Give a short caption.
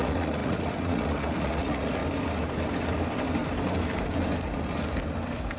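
Empty 200-litre steel drum pushed upright across pond ice, its base scraping and rumbling steadily over the ice.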